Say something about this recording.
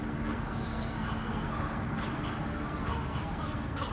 Soundscapes > Urban
MS Seagulls City
A Mid-Side (M/S) recording from the city of Chalkis in Greece, featuring seagulls and some traffic noise. Microphones used: Sennheiser MKH-416-P48 (Side) Behringer B-2 PRO (Mid)